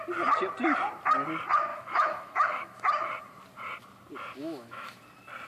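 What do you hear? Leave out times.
White bulldog-type dog barking at a decoy in a padded bite suit during protection training.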